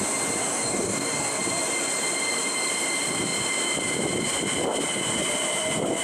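Keikyu New 1000 series electric train's Siemens IGBT VVVF inverter whining as the train creeps along the platform to correct its stopping position. Several steady high tones run together, and a lower tone comes in and rises slightly near the end, under low rumbling and knocks.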